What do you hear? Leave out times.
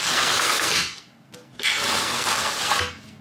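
Hand work on a window-blind frame: small clicks and taps.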